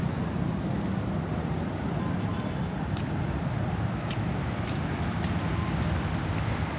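Steady city street traffic: a continuous low rumble of passing cars, with a few faint ticks over it.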